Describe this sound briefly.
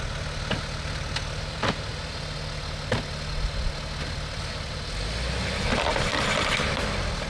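A 4x4's engine running low and steady as the vehicle tries to climb a muddy slope on traction boards, with scattered sharp clicks and knocks.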